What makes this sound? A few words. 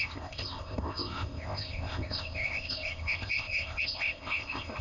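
guineafowl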